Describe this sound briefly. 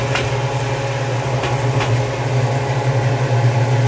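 A steady mechanical hum from a running motor, with scattered short clicks and scrapes of a plastic slotted spatula against a nonstick frying pan.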